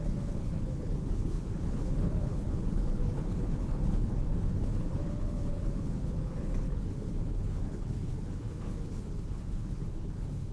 St. Thomas Oldridge Chapel, Oldridge Rd, United Kingdom - wind at the altar
St. Thomas Oldridge Chapel near Whitestone recorded to Olympus LS 14 via a pair of Brady omni (Primo) mics spaced on a coathanger on the altar facing into the main nave. Typical spring day, sunshine, rain, breezy. Recorded at about 2.15 pm
3 April 2018